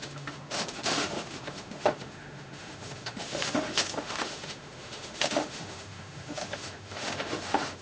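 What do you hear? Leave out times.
Rustling and crackling of a woven plastic sack being torn open and pulled off a large cardboard box, with irregular knocks and scrapes as the cardboard box is handled.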